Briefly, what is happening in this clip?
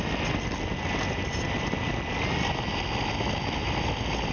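RC Super Cub model plane's motor and propeller, heard from a camera on the plane.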